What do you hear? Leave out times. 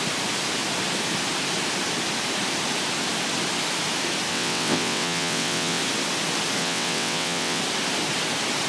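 Steady rushing hiss of water, even throughout, with a few light clicks.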